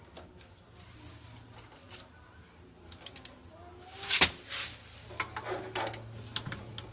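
Hand tools clicking and knocking against the plastic and metal parts of an opened front-loading washing machine, with the sharpest knock a little past halfway, over a steady low hum.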